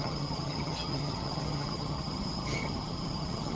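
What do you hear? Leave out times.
Sliding doors of a Stockholm metro train shutting at a station stop.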